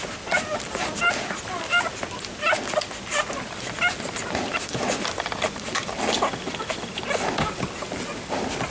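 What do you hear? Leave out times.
Newborn Bearded Collie puppies squeaking in many short, scattered chirps while suckling from their mother.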